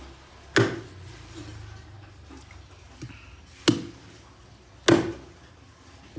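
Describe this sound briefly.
Cleaver chopping raw meat on a thick wooden chopping board: four loud chops spaced unevenly, with three lighter knocks of the blade between and after them.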